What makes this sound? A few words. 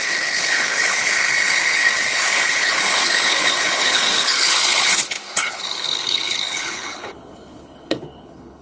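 angle grinder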